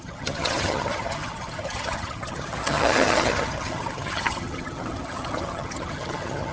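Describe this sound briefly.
Ocean waves washing in.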